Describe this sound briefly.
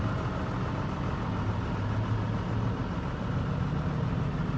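Wheel loader's diesel engine running steadily while it holds a pulling tractor hanging from its forks.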